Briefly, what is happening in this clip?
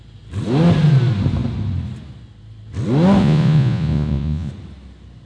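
Ferrari F8 Spider's 3.9-litre twin-turbo V8 being free-revved while parked.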